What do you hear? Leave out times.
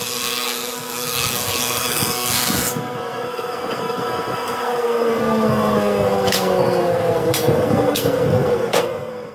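Wood planer running, its cutterhead planing boards with a loud dense cutting noise over a steady machine hum.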